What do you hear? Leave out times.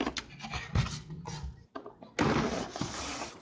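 A cardboard trading-card hobby box being handled and opened, with scattered light clicks.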